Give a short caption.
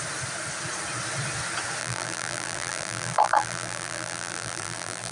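Kitchen knife work on a wooden cutting board.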